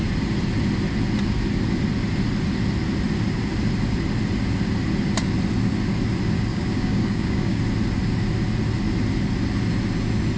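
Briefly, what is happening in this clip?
Steady low rumble of an airliner's cabin while taxiing after landing: jet engines at low taxi power, with a faint steady hum underneath.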